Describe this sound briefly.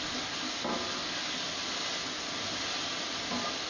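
Sliced onions cooking in oil in a large aluminium pot, giving a steady sizzling hiss.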